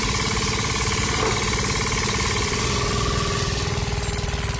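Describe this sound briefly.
Small electric motor driving a miniature rice thresher's roller, running steadily while rice stalks are held against it. Its tone dips slightly in pitch a couple of times, and a few light ticks come from grain and straw striking the machine.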